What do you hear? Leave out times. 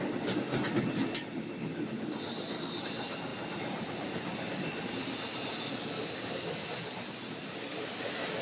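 Pet-feed powder processing machinery running.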